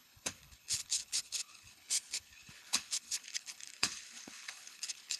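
A hand hoe striking and scraping dry, crumbly soil while digging around a yam tuber: three sharp strikes, about half a second in, about three seconds in and about four seconds in, with soil crackling and trickling between them.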